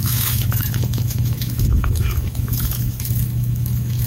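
American Akita puppy chewing and biting on dry tree branches: irregular small crunches and cracks of wood, with a dull thump about two seconds in, over a steady low hum.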